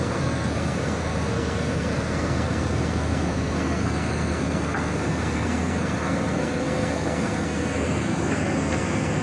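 JCB backhoe loader's diesel engine running steadily while it works its backhoe arm, with a faint steady whine over the engine hum. A single short knock about four and a half seconds in.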